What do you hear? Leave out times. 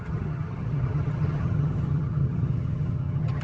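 A car engine running hard inside the cabin, with steady road noise. Its pitch climbs and drops several times as the car accelerates, eases off and changes gear.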